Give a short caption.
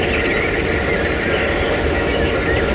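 Birds chirping and calling.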